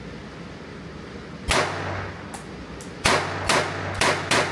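Pistol shots echoing in an indoor range: a single shot about one and a half seconds in, then a rapid string of five shots in the last two seconds, with two fainter pops between them.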